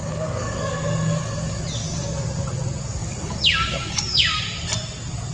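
Two short, harsh animal calls about half a second apart, each sweeping upward and stopping sharply, over a steady low hum.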